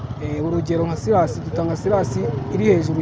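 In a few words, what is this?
traffic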